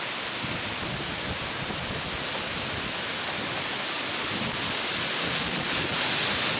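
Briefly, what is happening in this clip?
Strong gusty wind from Hurricane Ike's wind storm rushing through tall trees, leaves and branches thrashing, with wind buffeting the microphone.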